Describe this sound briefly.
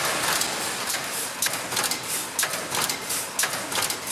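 Automatic wire spacer resistance-welding machine running, with rapid, evenly spaced clacking from the wire feed and spot-welding heads.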